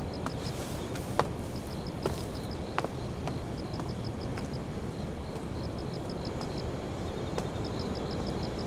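Crickets chirping in repeated short trilled bursts over a quiet night ambience, with a few faint ticks scattered through.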